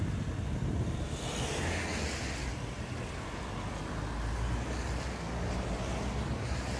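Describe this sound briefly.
Road traffic at a level crossing with wind buffeting the microphone.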